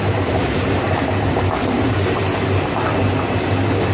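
Spicy crab curry at a full boil in a large aluminium pot, bubbling steadily with small scattered pops. There is a single sharp tap near the end.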